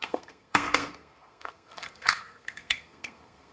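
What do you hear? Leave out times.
Eggs being cracked: a few sharp taps and cracks of eggshell.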